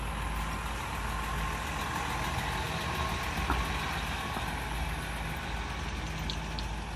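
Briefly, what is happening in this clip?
Heavy trucks' diesel engines running as they drive slowly off the ferry and across the yard: a deep, steady engine hum with faint rising and falling whines as the trucks pull away.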